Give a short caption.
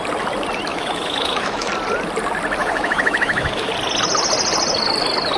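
Water rushing steadily over a small cascading waterfall into a pool.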